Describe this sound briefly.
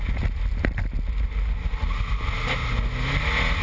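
2001 Subaru Impreza 2.5RS driven hard on dirt, heard from outside the car: heavy wind buffeting on the microphone, a constant clatter of dirt and stones striking the car, and the flat-four engine revving up and down.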